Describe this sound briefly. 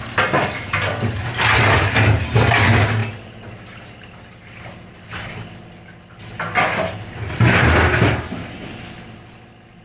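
Dishes being washed at a stainless steel kitchen sink: steel utensils clattering and knocking against each other and the sink, with tap water running in irregular bursts.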